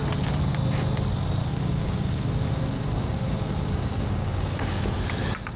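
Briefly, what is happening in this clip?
Steady high-pitched drone of insects.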